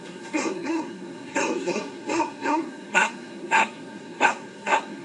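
Recorded dog barks played through a laptop's speakers: a string of about ten short barks, starting about half a second in.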